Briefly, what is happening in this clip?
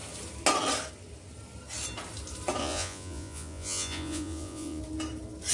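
Flat metal spatula scraping and knocking against a metal wok (kadai) as fried peanuts are scooped out.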